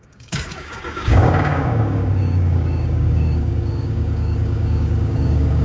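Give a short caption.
Mercedes-Benz SLS AMG's 6.2-litre V8 cold-starting, heard from inside the cabin. After a few faint clicks.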